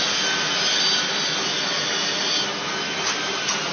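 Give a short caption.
Ceramic tile being scraped and worked by hand, a steady rasping.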